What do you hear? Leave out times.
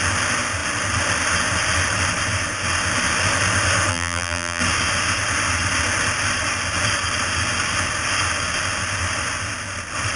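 Motorcycle engine running steadily at low road speed, mixed with road and wind noise on the bike-mounted camera's microphone.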